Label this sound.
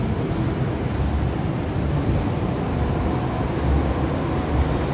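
train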